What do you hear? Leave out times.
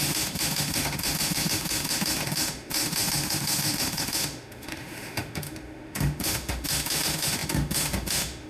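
Erika Daro manual portable typewriter being typed on.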